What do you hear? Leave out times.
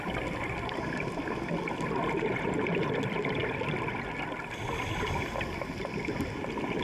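Scuba diver breathing through a regulator, heard underwater.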